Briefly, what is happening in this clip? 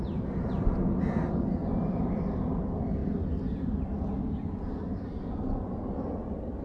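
Steady outdoor background noise with a low rumble.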